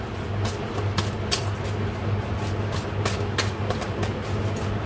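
A deck of oracle cards being shuffled by hand: a run of irregular crisp snaps and clicks as the cards slap and slide against each other.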